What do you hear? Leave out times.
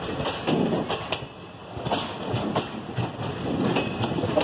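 Indian Railways passenger coaches rolling past close by, their wheels clattering and knocking over the rail joints in an uneven run of clacks over a steady rumble.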